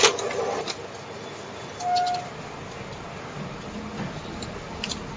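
A few sharp computer-mouse clicks over a faint steady room hiss, with one short high note about one and a half seconds in.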